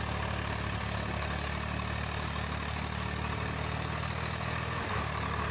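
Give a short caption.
Diesel farm tractor engine running steadily as it pulls a trolley loaded with soil, growing louder as it draws close and comes alongside.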